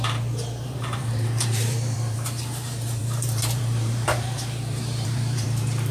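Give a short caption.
LED backlight strips being positioned and pressed by hand onto a TV's sheet-metal back case: scattered light clicks and taps.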